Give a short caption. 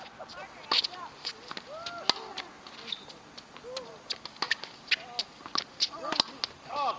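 Tennis rally on an outdoor hard court.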